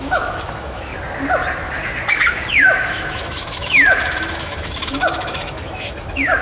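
Animal calls: a short, falling, whistle-like call repeated about six times, roughly once a second.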